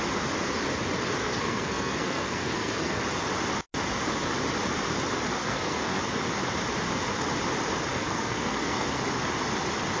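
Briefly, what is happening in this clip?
Floodwater of a swollen river rushing past the bank: a steady, even rush of flowing water.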